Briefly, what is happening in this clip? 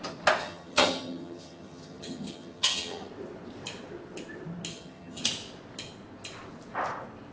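Fork mashing cooked black beans in a plastic mixing bowl: a run of irregular sharp taps and scrapes as the fork strikes the bowl.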